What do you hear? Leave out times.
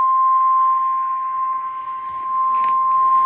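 NOAA Weather Radio's 1050 Hz warning alarm tone: one long steady beep from a weather radio receiver's speaker, the alert signal that a severe thunderstorm warning is about to be read.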